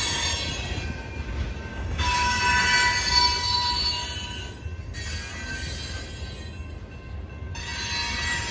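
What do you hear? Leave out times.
Loaded rock hopper cars of a freight train rolling past.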